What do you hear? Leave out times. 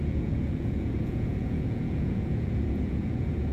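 Steady in-flight cabin noise of a Boeing 787-8 Dreamliner, heard from inside the cabin by a window next to the engine: an even, deep rush of engine and airflow that does not change.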